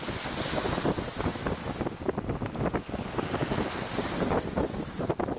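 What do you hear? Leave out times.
Small waves breaking on a sandy shore, with gusty wind buffeting the microphone.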